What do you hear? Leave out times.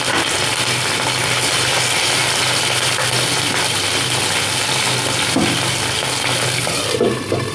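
Chopped green capsicum sizzling in hot oil in a non-stick frying pan.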